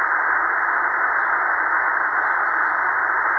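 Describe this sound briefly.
Sihuadon D-808 shortwave receiver in upper-sideband mode on 14.224 MHz, playing a steady, muffled static hiss through its speaker, with the treble cut off by its narrow 2.2 kHz voice filter. This is 20 m band noise with no voice coming through on the frequency.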